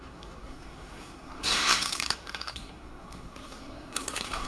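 Crunching as a piece of crusty sourdough bread is bitten and chewed, loudest in two bursts, one about one and a half seconds in and one near the end.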